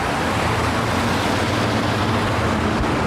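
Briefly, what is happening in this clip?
Road traffic passing: a continuous rush of noise with a low engine hum.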